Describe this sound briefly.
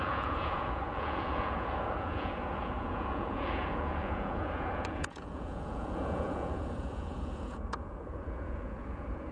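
Airbus A321-211's twin CFM56 turbofan engines at takeoff power through the takeoff roll and climb-out.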